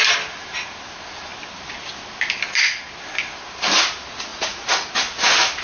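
Scattered handling noises: short rubbing swishes and sharp clicks, with a louder clatter near the end, as tools and parts are picked up and set down around a bandsaw.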